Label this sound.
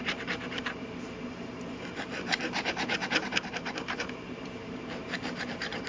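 fingernail scraping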